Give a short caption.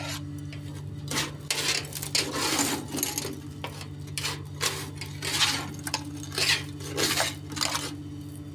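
A metal hand tool scraping and knocking on the steel floor of a raised tipper truck body, in irregular strokes, clearing wet iron ore fines that have stuck to it. The truck's engine hums steadily underneath.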